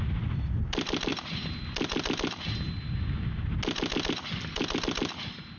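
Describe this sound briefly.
Browning 1919A6 belt-fed machine gun in .30-06 firing on full auto in short bursts, about a dozen of them with brief pauses between.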